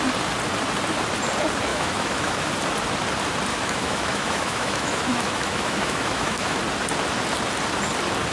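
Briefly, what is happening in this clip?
Steady rushing of water in a rocky stream: an even, unbroken hiss with a few faint ticks.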